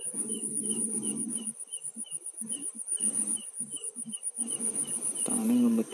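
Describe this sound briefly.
Night crickets and other insects calling: a continuous high pulsing trill.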